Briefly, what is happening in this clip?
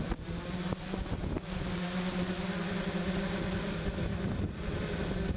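Homemade quadcopter's electric motors and propellers buzzing steadily, heard from the GoPro mounted on it, with heavy wind and vibration noise.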